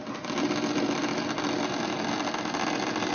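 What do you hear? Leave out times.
Lima OO gauge Class 55 model locomotive's pancake motor and gearing whirring as it pulls away under DCC control, its wheels running on the rails with coaches behind.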